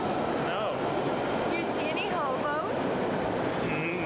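Loud, steady rumbling din of a London Underground train in the station, with a few brief snatches of voice over it.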